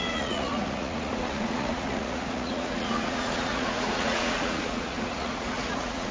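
A drawn-out animal call that rises briefly and falls away right at the start, over a steady low hum and a constant rush of background noise.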